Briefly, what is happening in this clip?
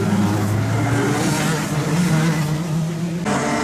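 Racing kart engines buzzing as several karts go through a corner one after another, the pitch rising and falling with the throttle.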